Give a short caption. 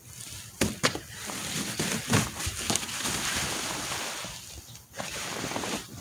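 Fabric car cover rustling and swishing as it is dragged off a car.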